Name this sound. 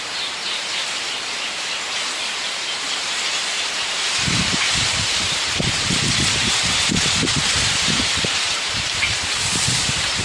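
frog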